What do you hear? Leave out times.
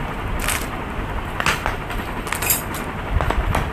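Scattered clicks, taps and clatter of plastic and metal as a hand mixer is handled and its wire whisks and beaters are slotted into the holes of its plastic stand.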